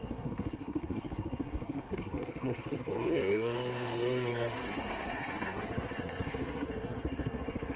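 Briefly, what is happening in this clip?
Yamaha Blaster quad's single-cylinder two-stroke engine running steadily at idle.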